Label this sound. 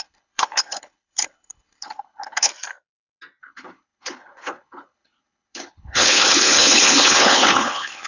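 power tool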